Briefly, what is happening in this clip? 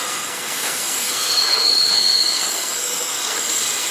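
Freight train's box wagons rolling past, wheels squealing in high, steady tones that start and stop.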